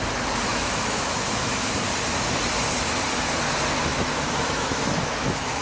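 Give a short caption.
Steady traffic noise from a wide multi-lane city road: a continuous rush of passing cars with no single vehicle standing out.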